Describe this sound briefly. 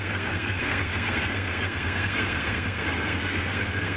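Helicopter in steady cruising flight, heard from a camera mounted on its outside: a constant low drone from the rotor with a steady higher whine over a rush of air noise.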